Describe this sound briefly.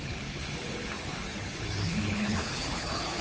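Outdoor ambience of a narrow city lane: a steady low hum of traffic and engines with general street noise.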